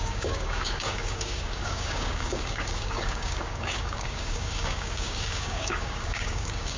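Close-up wet chewing and smacking of a mouthful of chili-coated octopus, with several short sharp smacks over a steady low hum.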